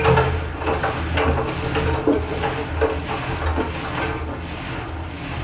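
LG F4R3VYW3WE direct-drive front-loading washing machine in the middle of a Sportswear Cold wash. The drum turns with a low, steady motor hum. Laundry tumbling inside gives soft thumps every half-second to second, easing after about four seconds.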